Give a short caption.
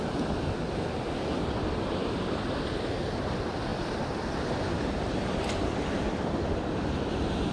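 Ocean surf breaking and washing up over a rocky shoreline, a steady rush with some wind on the microphone.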